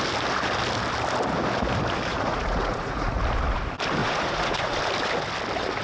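Water splashing and churning as a swimmer in a wetsuit plunges into a lake and swims in through shallow water, with a brief break about three and a half seconds in.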